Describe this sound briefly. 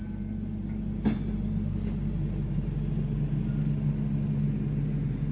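Network Rail test coaches rolling past, with a few sharp clicks of wheels over rail joints and a steady drone that slowly grows louder.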